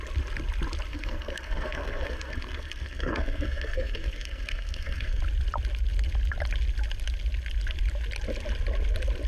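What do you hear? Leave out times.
Underwater sound in shallow reef water: a steady low rumble of moving water with scattered faint clicks and a few sharper knocks.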